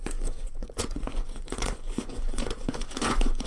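Cardboard shipping box being opened by hand: irregular tearing and rustling of cardboard and packaging.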